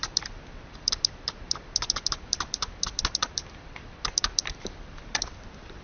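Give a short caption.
A stylus tapping and clicking on a pen tablet during handwriting, in quick faint bursts of clicks.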